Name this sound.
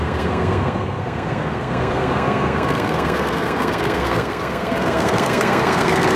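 truck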